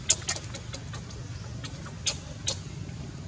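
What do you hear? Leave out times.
A baby macaque giving short, high squeaks: a few single ones.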